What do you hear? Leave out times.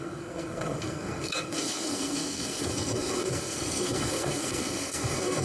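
Metal spoon clinking and scraping against a glass bowl while mutton chops are turned over in a thick marinade, in irregular clinks, with a faint steady hum underneath.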